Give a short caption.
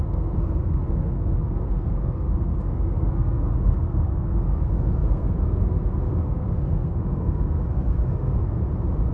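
Car driving at highway speed, heard from inside the cabin: a steady low rumble of tyre and road noise.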